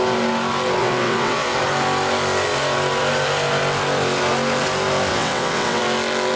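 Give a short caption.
An old Daimler sedan's engine held at high revs through a sustained burnout, its rear tyres spinning against the pad. The engine note stays steady, wavering only slightly in pitch.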